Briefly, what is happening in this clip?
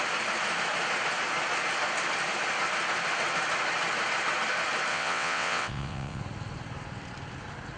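Motorized mincing machines running steadily as they grind fish into paste, a continuous mechanical whirr that changes abruptly in level several times.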